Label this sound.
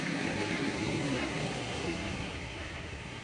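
vehicle engine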